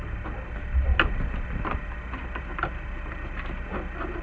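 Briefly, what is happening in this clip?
Irregular clicks and taps of a long screwdriver working in behind a plastic vehicle dashboard.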